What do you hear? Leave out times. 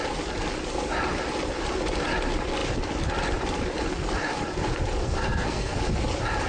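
Wind buffeting the microphone of a camera riding on a bike during an off-road race, over the steady noise of the bike rolling on wet, muddy trail.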